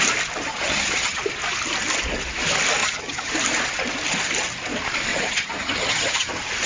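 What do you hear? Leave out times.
Footsteps wading through floodwater, each step sloshing and splashing in a regular rhythm.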